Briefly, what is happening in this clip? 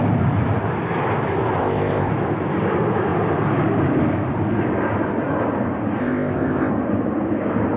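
Jet engines of an Airbus A330 climbing out after takeoff, a loud steady roar.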